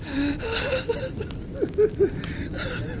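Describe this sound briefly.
Breathing in audible breaths, with scattered sharp clicks over a steady low background noise.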